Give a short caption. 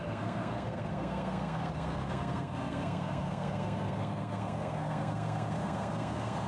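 CSX ES40DC locomotive's Nathan K5HL five-chime air horn blowing a chord in blasts as the train approaches a grade crossing.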